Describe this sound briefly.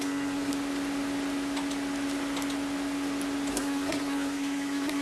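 Metal knitting needle tips clicking softly and irregularly as stitches are knitted, a few scattered ticks over a steady low hum.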